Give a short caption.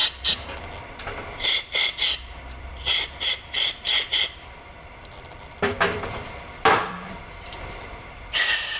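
Aerosol carburetor cleaner sprayed through a thin extension straw into the jets of a Tecumseh mower carburetor to flush out a clog. It comes as eleven short hissing squirts in three quick groups.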